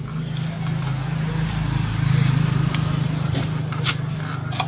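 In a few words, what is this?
vehicle engine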